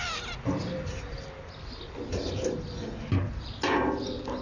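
Knocks and bumps of someone climbing the metal steps into a large excavator, with two sharp knocks, about half a second apart, near the end as the loudest, and short faint vocal sounds in between.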